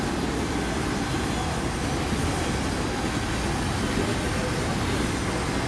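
Steady low rumble of diesel locomotives running with a freight train.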